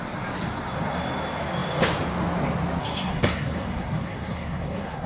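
Rural outdoor ambience: a steady low rumble under a thin, steady high tone, with a regular series of short high chirps at about two a second. Two sharp clicks come about two and three and a half seconds in.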